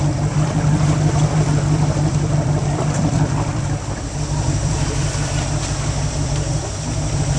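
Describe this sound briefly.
A fishing boat's engine running steadily with a low, even hum.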